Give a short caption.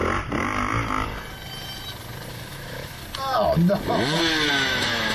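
Dirt bike engine revving in short bursts as the bike is worked and pushed through a rocky creek crossing.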